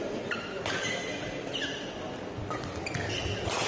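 Badminton rally in an echoing hall: the shuttlecock struck by rackets with sharp clicks, and shoes squeaking on the court mat, with a louder burst of noise near the end.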